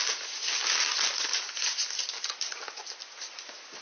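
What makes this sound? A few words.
crinkling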